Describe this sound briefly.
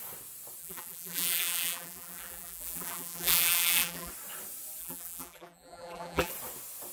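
Automated assembly machine cycling. Repeated short hisses of compressed air exhaust from its pneumatic cylinders and valves, over a steady machine hum.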